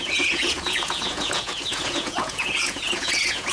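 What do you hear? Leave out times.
A flock of young Muscovy ducks feeding: rapid clicking of many bills pecking at dry feed, with high peeping calls throughout.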